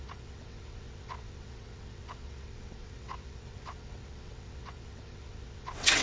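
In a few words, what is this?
clock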